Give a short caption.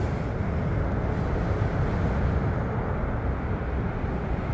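Steady, loud rumble of motor traffic on the Queensboro Bridge roadway.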